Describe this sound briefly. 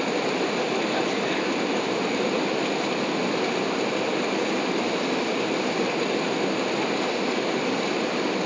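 Steady cabin noise inside an Airbus A380 airliner in flight: an even rushing hiss of air over the fuselage mixed with the engines' drone, unchanging throughout.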